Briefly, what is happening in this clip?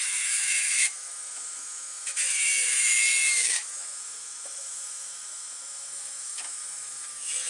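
Electric nail drill (e-file) running with a steady whine while its white barrel bit grinds on the nails in repeated passes, each pass a hissing rasp.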